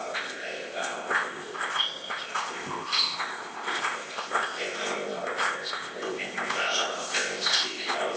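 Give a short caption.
Table tennis ball struck back and forth with paddles and bouncing on the table in rallies, a run of sharp, high ticks and pings, with voices murmuring in the background.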